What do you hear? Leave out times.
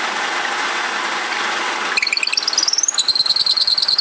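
Drill press boring a deep 10 mm hole into maple, its motor running steadily under a high squeal that glides up and down in pitch.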